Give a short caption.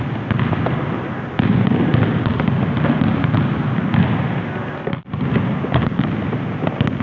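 Several basketballs being dribbled on a gym floor, with players' footsteps: a dense, irregular clatter of bounces.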